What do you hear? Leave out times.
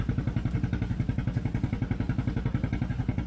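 A boat engine idling with a fast, even chugging that holds steady throughout.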